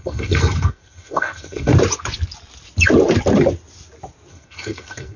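Sea water slapping and splashing against the hull of a small open fibreglass boat, in irregular bursts with short quiet gaps between them.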